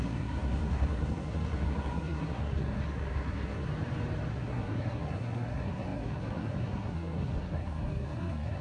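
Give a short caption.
Interior of a Mercedes-Benz O 405 NH city bus on the move, its Mercedes M 447 hG CNG engine and ZF Ecomat automatic gearbox giving a steady low drone. A thin whine over it drifts slowly up and down.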